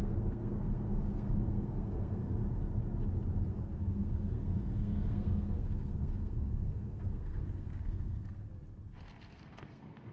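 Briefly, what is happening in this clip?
Steady low road and tyre rumble inside the cabin of a 2023 Opel Grandland GSe plug-in hybrid driving through town at low speed.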